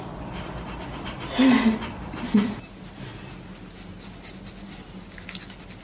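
Toothbrush scrubbing a cat's teeth: faint, rapid scratching strokes in the second half. Before it, about one and a half seconds in, two short voice sounds stand out as the loudest things.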